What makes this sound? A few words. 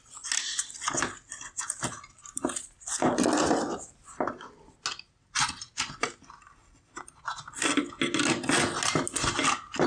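plastic parts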